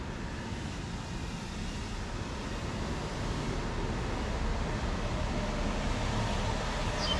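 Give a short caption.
Steady low rumble of wind on the microphone outdoors.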